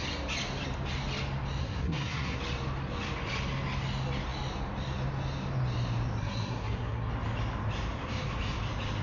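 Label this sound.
bird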